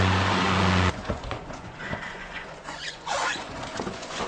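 EGO Z6 zero-turn mower's electric blade motors spinning the newly fitted blades: a loud, steady hum with a rush of air, which stops abruptly about a second in. After that it is much quieter, with scattered light clicks and one short squeal a little past the middle.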